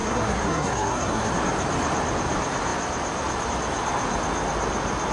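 Crickets trilling steadily at night, a thin, constant high chirring over a steady background hiss.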